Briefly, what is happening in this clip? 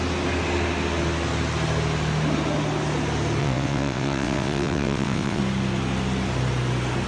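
Volvo F10 truck's diesel engine running hard under full load as it drags a truck-pulling sled, a loud, steady drone whose pitch shifts a little as it goes.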